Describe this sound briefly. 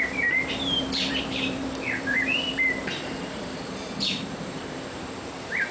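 A small songbird singing in short bursts of quick chirping and twittering notes.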